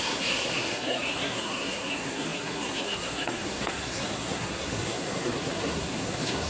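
Open-air ambience: a steady rush of wind on the microphone with faint high chirps, broken by two sharp clicks about half a second apart near the middle.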